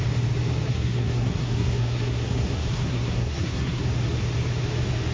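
A machine running steadily, a low hum under a constant wash of noise.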